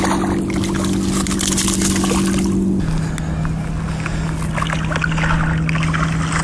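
A motorboat engine droning steadily, stepping down to a lower steady pitch about three seconds in. Faint crunches of footsteps on gravel.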